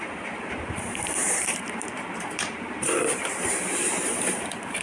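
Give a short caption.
Small plastic-wrapped sample bottles handled in a cardboard box lined with crinkle paper: rustling and crackling of the packaging.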